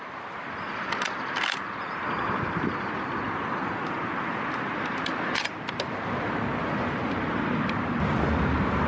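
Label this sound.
rifle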